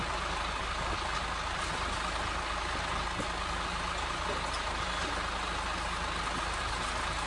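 Diesel engine of a multi-axle mobile crane truck running steadily as the crane truck drives slowly past.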